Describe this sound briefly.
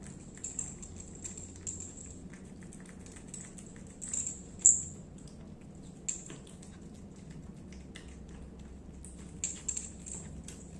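A cat licking and eating wet canned cat food pâté from a plate: irregular wet licking and lapping sounds with scattered sharper clicks.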